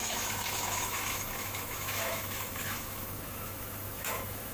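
Roasted, skinned peanuts being tipped by hand from a wire strainer into a steel mixer jar, a soft scattered rattle of nuts dropping, with one sharp click about four seconds in.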